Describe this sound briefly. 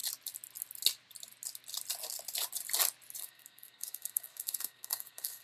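Foil wrapper of a Panini Revolution basketball trading-card pack torn open and crinkled by hand.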